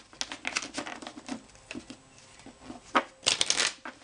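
Tarot deck being shuffled by hand: a run of quick, short card strokes, then a louder half-second flurry near the end.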